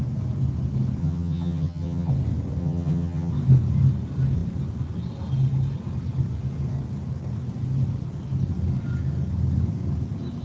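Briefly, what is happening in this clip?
Steady low rumble of background noise, wavering in level, with no speech.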